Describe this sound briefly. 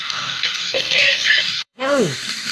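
Fish frying in hot oil in a pan.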